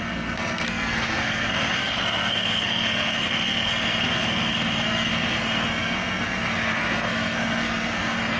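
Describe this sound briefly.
Fendt 936 tractor's six-cylinder diesel running steadily under load while driving a crane-fed wood chipper for wood chips.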